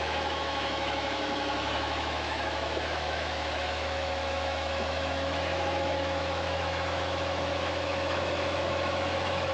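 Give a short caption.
Rock-crawler buggy's engine running at low, steady revs as it crawls up a steep rock ledge.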